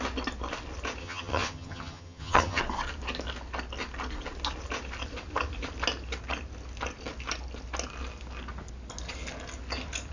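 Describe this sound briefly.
Close-miked eating sounds: a person biting and chewing saucy noodles, chicken and dumplings, with many irregular wet mouth clicks and smacks and a few louder bites.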